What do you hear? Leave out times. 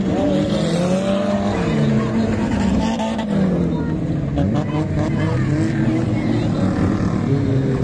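Engines of a pack of small hatchback stock cars racing on a dirt track, several at once, their pitch rising and falling as they rev up and lift off.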